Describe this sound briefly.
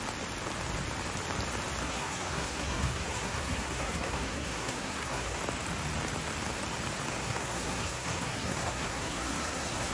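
Heavy rain pouring down steadily as an even hiss.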